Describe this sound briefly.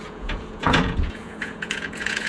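Handling sounds as switches and gauges are worked out of a brass instrument panel and set down on a wooden table: scattered clicks, knocks and small rattles, with a few louder knocks.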